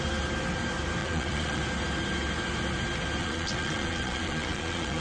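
Steady low hum and hiss of running machinery, with faint high steady tones, and a single sharp click about three and a half seconds in.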